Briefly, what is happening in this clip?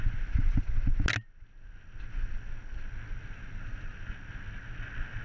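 Mountain bike rolling fast over a rough grassy dirt track: a steady rushing noise over uneven low thuds and rattles from the bumps.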